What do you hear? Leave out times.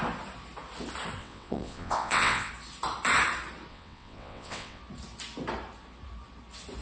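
Table tennis serves practised one after another: sharp clicks of the ball struck by the paddle and bouncing on the table.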